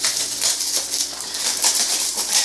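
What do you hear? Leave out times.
A taped cardboard box being cut and torn open.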